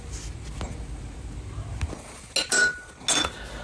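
Two short metallic clinks, just over half a second apart, in the second half; the first rings briefly. They come from a steel pipe center finder tool knocking against a steel pipe, after a near-quiet stretch with one faint click.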